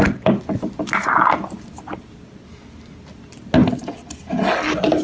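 A few sharp clicks and knocks of a plastic deodorant stick being handled, with a short breathy noise near the end.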